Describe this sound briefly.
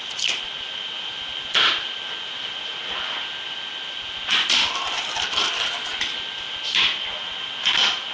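A Tech Deck fingerboard clacking on a wooden tabletop and a metal rail as it is flicked, landed and slid. The clicks and clatters come at irregular intervals, singly and in short bursts.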